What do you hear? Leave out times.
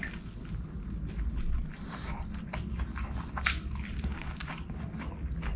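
Close-miked wet chewing, lip smacking and mouth clicks of a person eating rice and chicken by hand.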